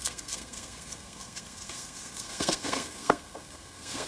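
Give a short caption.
Scattered light clicks and taps of metal throttle linkage rods and ball-socket ends being handled and fitted.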